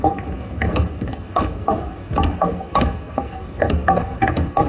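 Wooden spatula stirring peanuts roasting in oil in a nonstick kadhai. It knocks against the pan about three times a second, each knock with a short metallic ring.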